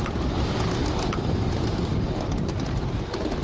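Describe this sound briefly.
Steady low rumble of a ride-on miniature train rolling along the track, with wind on the microphone and scattered light clicks.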